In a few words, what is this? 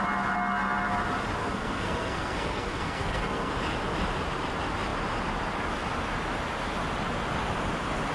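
vehicle horn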